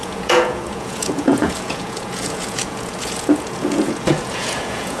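Metal cooking utensils knocking on a street-food toast griddle: a sharp, ringing clank just under half a second in, then a few lighter knocks, over a low steady sizzle.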